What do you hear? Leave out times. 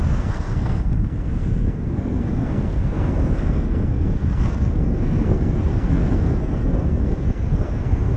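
Wind buffeting a moving action camera's microphone as its wearer skis downhill, a loud, steady low rumble. A few brief hisses rise above it.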